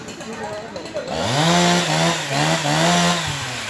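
A small engine revving. It comes up about a third of the way in, swells and dips three or four times for about two seconds, then drops away near the end.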